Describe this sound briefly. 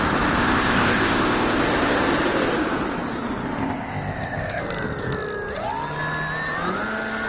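Electric brushless motor and pusher propeller of a Bixler foam model plane whining over a rush of wind across the airframe.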